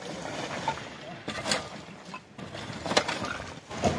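A long blade chopping firewood into kindling: a few sharp chops about a second and a half apart, with a steady outdoor hiss between them.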